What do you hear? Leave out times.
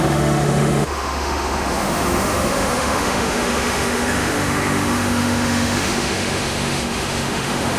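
Diesel bus engine running steadily as it passes on the road.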